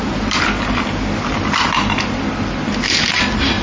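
Colour pens and crayons clicking and rattling against each other as a hand rummages through a pile of them on a table: a few short clatters, the loudest a little after three seconds in.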